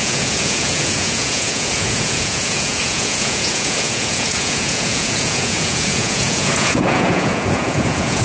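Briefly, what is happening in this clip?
Heavy thunderstorm rain falling steadily.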